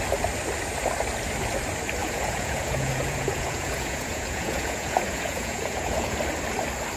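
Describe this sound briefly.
A small river running a little high, flowing steadily past the bank with an even rushing sound.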